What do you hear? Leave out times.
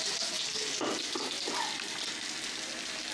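Pork steak sizzling in hot oil and butter in a frying pan.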